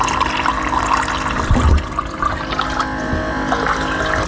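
Electric jug-top water dispenser pump running, filling a glass with a steady pour of water, and a single bump about two seconds in. The pump and pour cut off suddenly near the end.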